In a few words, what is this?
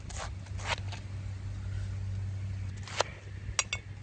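cleaver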